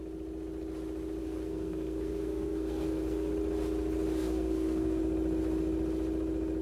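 A steady humming drone of two close, pure tones over a low rumble, swelling slowly and then fading away.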